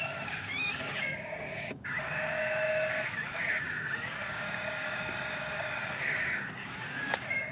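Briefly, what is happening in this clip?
Electric motors and plastic gearboxes of a Toy State CAT remote-control toy excavator whining as the boom, arm and bucket move. The whine starts and stops several times, its pitch rising and falling.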